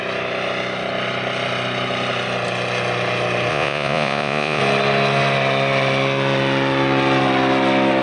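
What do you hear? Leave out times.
Engine of a half-scale radio-controlled de Havilland Tiger Moth, a 384cc twin-cylinder inline petrol engine, running in flight and driving its propeller.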